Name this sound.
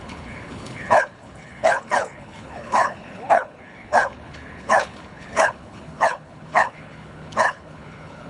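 dog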